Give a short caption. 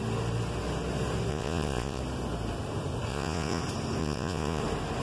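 City bus driving on a wet street, heard from inside the cab: engine running with road and tyre noise.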